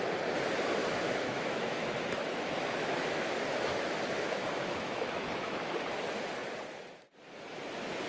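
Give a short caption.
Mountain stream rushing steadily, running high with plenty of water.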